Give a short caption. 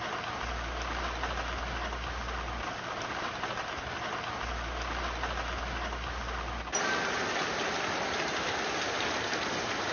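Heavy rain falling steadily.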